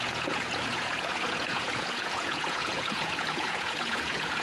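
Small creek trickling steadily over stones.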